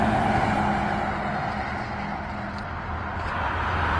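A pickup truck towing a travel trailer passes on the highway, its tyre and engine noise fading over the first three seconds. Near the end, traffic noise builds again as another vehicle approaches.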